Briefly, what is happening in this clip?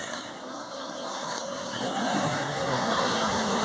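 Outdoor noise by a highway with indistinct voices and a road vehicle going by.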